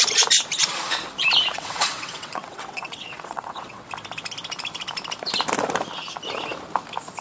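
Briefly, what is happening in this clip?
A flock of budgerigars chirping and chattering continuously in many short, high calls. Wings flap and flutter now and then as birds jostle around a seed dish.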